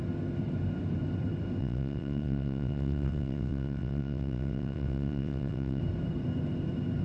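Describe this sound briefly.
Cabin noise over the wing of a Boeing 737 taxiing, its turbofan engines running at low thrust.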